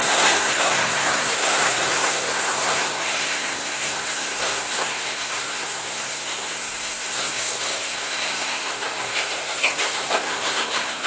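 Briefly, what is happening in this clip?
LNER A4 Pacific steam locomotive No. 60019 Bittern running slowly past with its support coach: hissing steam and a rhythmic clatter.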